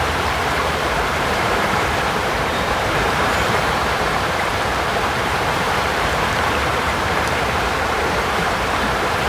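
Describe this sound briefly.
River water rushing in shallow riffles over a flooded bank and around the trunks of trees standing in the current: a steady, even rush of water.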